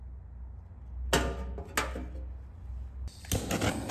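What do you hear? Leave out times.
Handheld gas torch being lit: a few sharp clicks.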